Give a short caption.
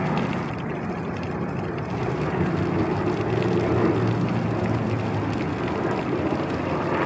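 Steady outdoor background noise: a continuous low rumble and hiss with no distinct events.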